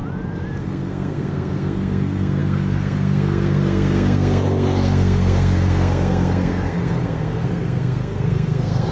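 A motor vehicle driving past: a low, steady engine drone that grows louder to a peak about halfway through, then fades away.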